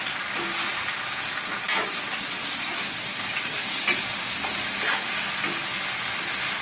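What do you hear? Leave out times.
Sliced sponge gourd (patola) sizzling in oil in a metal wok over a gas flame.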